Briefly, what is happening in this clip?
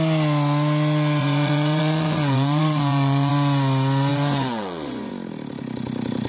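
Two-stroke chainsaw cutting wood at full throttle, its engine pitch wavering as the chain bites.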